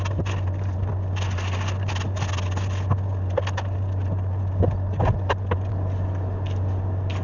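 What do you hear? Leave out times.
Broom sweeping loose debris across the steel floor of a truck's cargo bed.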